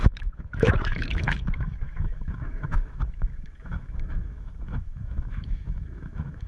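Water splashing around the camera as it goes under, near the start and again about a second in. Then the muffled low rumble of water heard through an underwater action camera's housing, with scattered faint clicks.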